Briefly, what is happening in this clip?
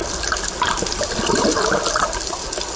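Underwater recording.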